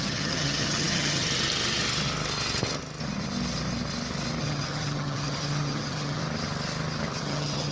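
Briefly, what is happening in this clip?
Small petrol engine of a walk-behind two-wheel tractor running steadily, driving a rotary sweeper brush over tarmac.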